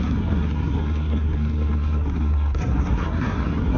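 Motorcycle engine running steadily at low speed, with wind and road noise, heard from the rider's own bike.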